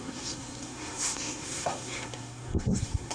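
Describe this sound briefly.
Soft handling noises from a handheld camera being moved about: scattered light clicks and brief rustles.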